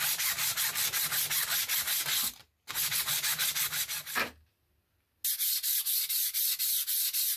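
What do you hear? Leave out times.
Sandpaper rubbed by hand back and forth along a steel scissor blade.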